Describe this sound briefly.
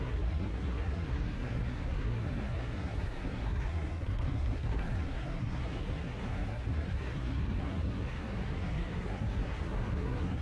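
Heavy wind buffeting on the action camera's internal microphone while riding a 1997 Honda VFR750F motorcycle at speed. The bike's V4 engine comes through faintly under the wind, its pitch rising and falling now and then with the throttle.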